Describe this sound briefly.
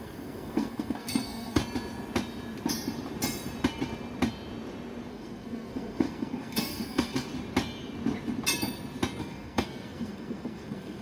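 LHB passenger coaches rolling past with a steady rumble.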